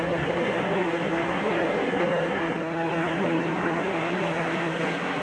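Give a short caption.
Heavy-duty tow truck's diesel engine running steadily to power its crane boom as the wrecked car is hoisted on straps, a constant low drone with no let-up.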